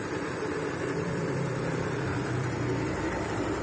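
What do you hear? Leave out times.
Small single-cylinder Tesla 5.5 HP petrol engine running just after a pull start.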